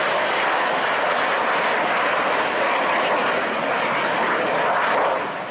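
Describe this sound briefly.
Blue Angels F/A-18 Super Hornet fighter jets' turbofan engines passing low overhead.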